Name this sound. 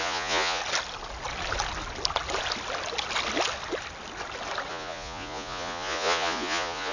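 waves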